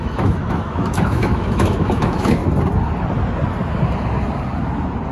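Steady low rumble of motor vehicle noise, with a few light knocks between about half a second and two seconds in.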